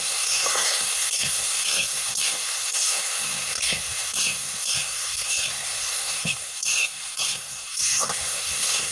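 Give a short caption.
Chopped brinjal and potato frying in oil in a metal karai, a steady sizzle.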